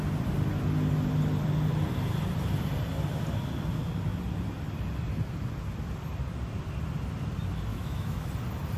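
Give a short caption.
Steady road traffic on a busy city street.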